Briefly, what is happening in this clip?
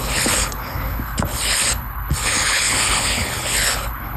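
Fingers rubbing cornstarch powder over a bar of Irish Spring soap in a plate: about six short, dry, hissy rubbing strokes, with a few sharp clicks between them.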